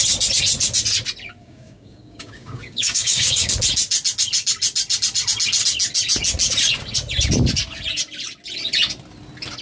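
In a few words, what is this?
budgerigar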